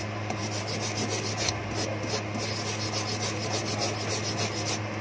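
Brush bristles scrubbing rapidly back and forth over a phone circuit board and its metal shield: a faint, quick scratching of many short strokes that stops near the end. A steady low electrical hum runs underneath.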